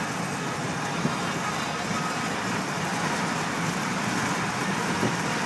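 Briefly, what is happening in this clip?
Steady road and engine noise of a moving car, heard inside its cabin.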